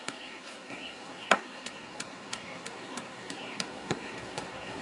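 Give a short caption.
Sledgehammer head tamping down fresh cold-patch blacktop asphalt: irregular soft thuds.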